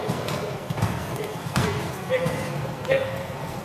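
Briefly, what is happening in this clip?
A basketball bouncing on a wooden sports-hall floor.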